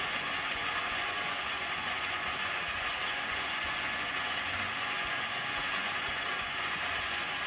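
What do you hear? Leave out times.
Electric coffee grinder running steadily, grinding espresso beans into the portafilter held in its fork.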